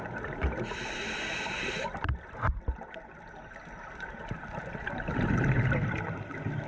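Scuba diver breathing through a regulator, heard underwater: a hissing inhale lasting about a second, a few short thuds around two and a half seconds in, then the low gurgle of exhaled bubbles near the end.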